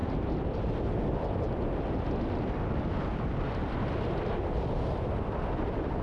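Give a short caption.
Steady wind noise rushing over the microphone of a skier running downhill at speed, with skis sliding over spring snow underneath.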